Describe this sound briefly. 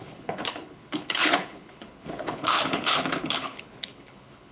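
Hand tools on a Honda ATV's rack and plastic fender: irregular clicks, ratchet-wrench ticking and metal clanks in short clusters as bolts are worked loose to reach the battery.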